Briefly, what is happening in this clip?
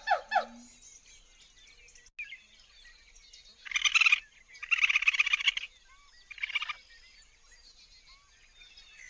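Birds calling.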